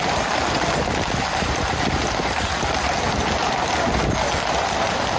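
Many horses' hooves clip-clopping on a paved road, with the rumble of horse-drawn gun carriage wheels, merging into a dense continuous patter.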